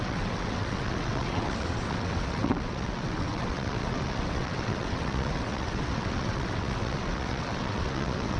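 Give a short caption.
Steady rush of flowing water, an even noise with no change.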